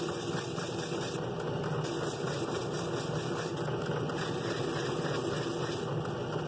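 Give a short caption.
Drill press running with a sandpaper sanding drum in its chuck, the abrasive sleeve rubbing steadily against the inside wall of a wooden bowl.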